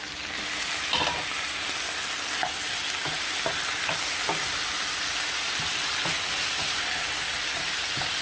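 Chicken wings sizzling in a hot frying pan with sautéed onion, garlic and ginger, a steady frying hiss that builds over the first second as the chicken goes in. A few short, light clicks are scattered through it.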